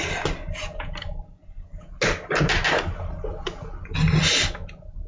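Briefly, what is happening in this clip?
Pages of a large illustrated hardcover book being turned and the book handled: paper rustling with a few sharp taps and knocks.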